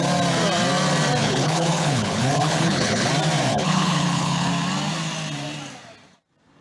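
An engine running steadily at one pitch, its tone wavering slightly, then fading out about five and a half seconds in.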